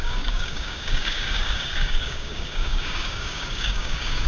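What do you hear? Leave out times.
Skis sliding and scraping over hard-packed snow, the hiss swelling and fading with the turns, under a low rumble of wind buffeting the camera's microphone.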